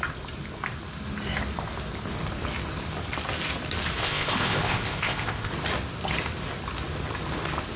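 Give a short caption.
Battered sweet potato slices deep-frying in a wok of hot oil, the oil sizzling and crackling steadily.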